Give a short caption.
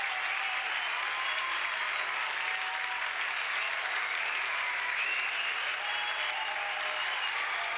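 Audience applauding steadily, with scattered cheers and whistles over the clapping.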